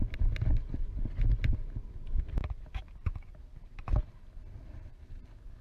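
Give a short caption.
Bicycle rattling and knocking over a bumpy lane, with wind rumbling on the microphone. The knocks are irregular and close together.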